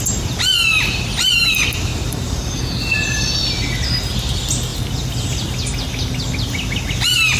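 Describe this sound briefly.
Wild songbirds singing and calling: scattered short whistles and chirps, several sliding downward in pitch.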